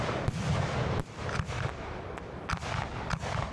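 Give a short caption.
Aerial firework shells going off in a professional display: about ten sharp bangs at irregular intervals.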